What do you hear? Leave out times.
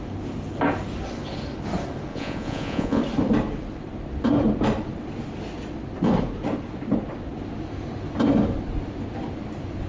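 A 43-inch flat-screen TV clunking and knocking against its wall-mount bracket as it is slid sideways by hand to center it.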